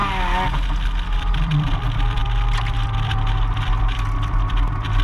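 Mazda RX-7 FD3S's single-turbo 13B two-rotor engine, heard from outside the car. The revs fall off in the first moment, then it runs low and steady with an irregular crackle throughout.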